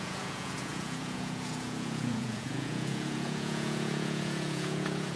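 A motor vehicle engine runs close by, over a steady hiss. Its note drops about halfway through, then climbs again and holds steady.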